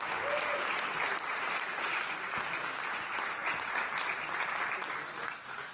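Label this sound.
audience applause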